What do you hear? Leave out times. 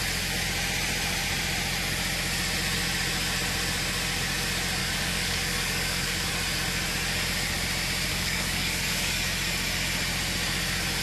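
Engine idling steadily: an even low hum with a hiss over it.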